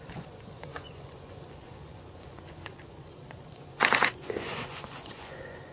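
Canoe being paddled: scattered light knocks and drips from the paddle, with one loud short splash about four seconds in and a smaller one just after.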